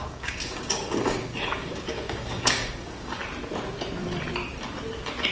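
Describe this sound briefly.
Close-miked eating: chewing soft boiled dumplings, with sharp clicks of chopsticks against a glass dipping bowl several times.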